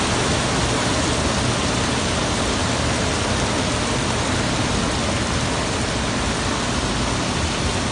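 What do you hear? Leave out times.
Heavy, torrential rain pouring down: a steady, dense hiss that does not let up.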